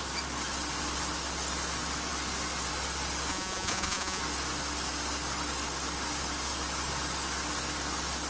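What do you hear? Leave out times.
Diesel engine of a Belarus (MTZ) tractor running steadily at working speed, heard from the driver's seat as it drives across a field.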